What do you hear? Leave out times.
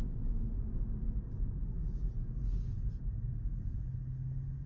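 Steady low road and tyre rumble heard inside the cabin of a moving Tesla Model 3, an electric car with no engine note.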